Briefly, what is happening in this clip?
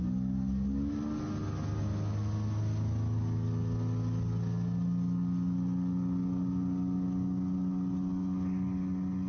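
Evinrude E-TEC 115 two-stroke outboard accelerating hard from no-wake speed as the boat gets up on plane.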